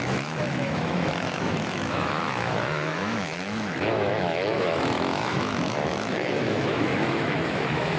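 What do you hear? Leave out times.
Several motocross motorcycle engines running at once, their pitch wavering up and down as the bikes rev and shift around the track.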